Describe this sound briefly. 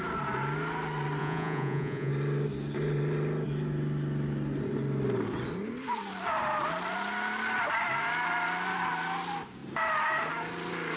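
Turbocharged drift car's engine revving hard, its pitch climbing and dropping in quick bursts of throttle, with tyres squealing as the car slides sideways in a drift.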